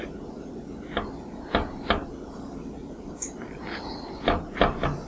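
A cutting utensil knocking and clicking against a metal brownie pan while a baked coffee cake is cut into pieces: two groups of about three short knocks, the first about one and a half seconds in and the second about four and a half seconds in.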